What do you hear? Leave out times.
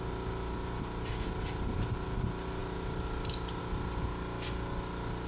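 Air compressor running steadily, its motor and pump giving a constant mechanical drone.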